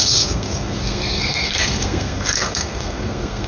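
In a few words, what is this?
drill tray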